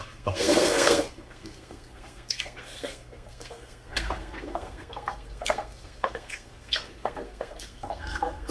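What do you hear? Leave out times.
Jjajangmyeon noodles slurped and chewed.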